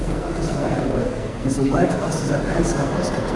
Düsseldorf, Grabbeplatz, museum - düsseldorf, grabbeplatz, k20 museum
inside the K20 museum for contemporary art at the front side during a beuys exhibition. johannes stüttgen a buys student and leader of the FIU giving a speech to some guests in front of the work zeige deine wunden
soundmap d - social ambiences, art spaces and topographic field recordings
24 January 2011, 15:04